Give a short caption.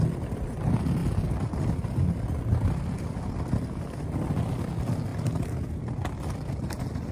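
Outdoor ambience of road traffic and wind.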